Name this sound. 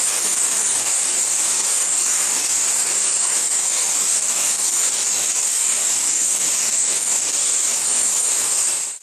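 waterfall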